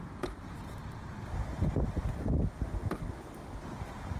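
Kick scooter landing on a concrete ramp with a sharp clack about half a second in, then two low rumbles and another sharp clack a little after three seconds, over wind on the microphone.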